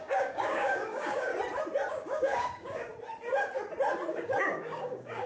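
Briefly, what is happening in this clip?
A pack of dogs playing rough, giving a steady run of short overlapping barks and yips.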